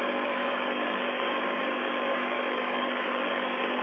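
Steady hiss with a low hum on the open radio link from the Soyuz capsule's cabin.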